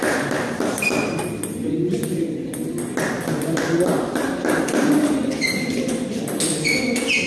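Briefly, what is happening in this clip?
Table tennis balls striking paddles and bouncing on the tables in short rallies, each hit a sharp click with a brief high ping, over a murmur of voices in a hall.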